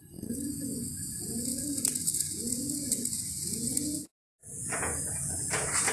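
Oil sizzling on a hot tawa under a paratha, with a bird cooing over and over in the background, about one coo every two-thirds of a second. The sound cuts out for a moment past the middle. Then the sizzling goes on with a spoon scraping over the paratha.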